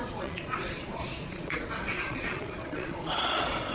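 A woman's short breathy sigh near the end, after a single sharp click a little before halfway; otherwise faint room sound.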